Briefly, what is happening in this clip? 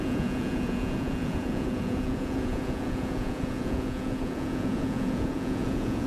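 Simson 50 cc two-stroke moped engine running under way at a steady cruising pace.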